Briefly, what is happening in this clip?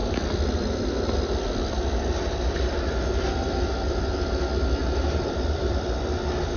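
Steady low hum and rumble of aquarium air pumps running the sponge filters, with no breaks or distinct events.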